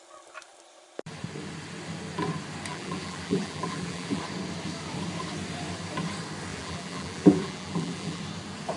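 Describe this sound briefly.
Chopped onion and garlic frying in hot oil in a pan: a steady sizzle with the small scrapes and clicks of a spatula stirring them as they brown for a tempering.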